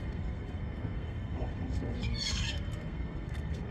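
A smooth-coated otter gives one high, wavering squeal, about half a second long, a little past the middle, over steady low background noise.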